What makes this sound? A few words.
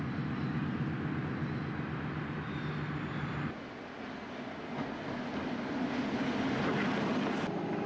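train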